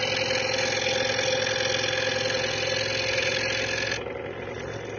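Scroll saw running steadily, its reciprocating blade cutting through a thin wooden board to finish a tight internal V-turn. The higher hiss of the cut drops away about four seconds in while the saw keeps running.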